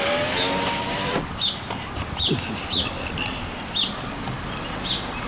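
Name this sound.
power window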